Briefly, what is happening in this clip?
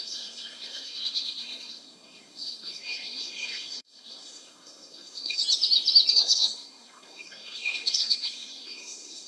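Yellow-eyed babbler nestlings begging at the nest.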